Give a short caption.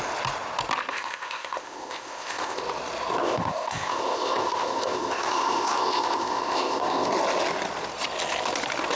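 Skateboard wheels rolling on rough concrete, with scattered sharp clacks of boards striking the ground.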